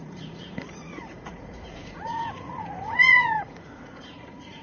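Kittens meowing: several short, high, arching meows, the loudest and longest about three seconds in.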